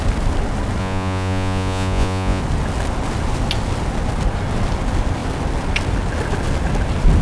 Fjellet Sør, Bergen, Norway - Activating Public Space
30 August 2012, ~18:00